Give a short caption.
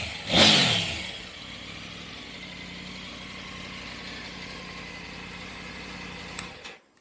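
Triumph Tiger 900 Rally Pro's three-cylinder engine idling.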